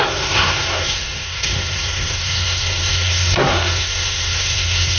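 Fallow deer loin pieces sizzling as they sear on a hot gas grill grate, with three sharp clicks of steel tongs against the meat and grate as the pieces are turned.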